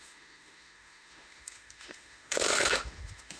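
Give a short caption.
Plastic ball-pit balls clattering and rustling as a hand digs through them.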